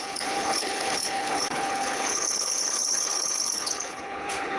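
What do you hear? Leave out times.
Metal lathe drilling: a twist drill turning in the lathe chuck bores into a metal part held in a small three-jaw chuck, a steady running sound with a whine.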